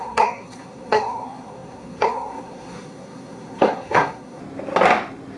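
Walnuts and garlic knocking into a glass blender jar, the first few knocks followed by a short clear ring from the glass. About three and a half and four and a half seconds in come a few louder, duller clatters. The blender motor is not running.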